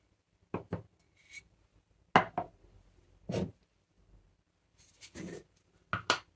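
A glass spice jar and its bamboo lid being handled and set down on a stone countertop: a string of short knocks and scrapes, roughly a second apart.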